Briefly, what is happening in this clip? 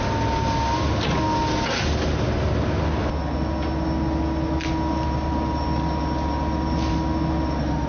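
Cat 308D mini excavator working: the diesel engine runs steadily under a whine from the hydraulics that wavers slightly in pitch. Sharp knocks and cracks come at irregular intervals, several times over.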